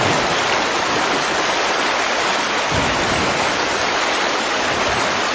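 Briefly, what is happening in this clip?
A steady rushing noise, like running water or surf, with two brief louder swells.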